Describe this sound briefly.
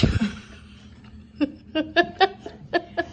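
Cane Corso making nasal breathing sounds and grunts as it chews a stuffed toy.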